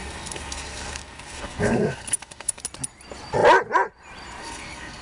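Dobermann barking twice in quick succession, loud and short, during rough play with other Dobermanns, with a shorter bark or grunt a couple of seconds before.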